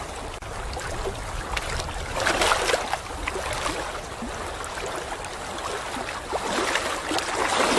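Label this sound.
ocean waves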